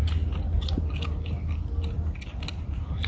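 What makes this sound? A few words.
golf club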